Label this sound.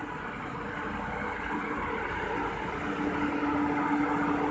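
electric locomotive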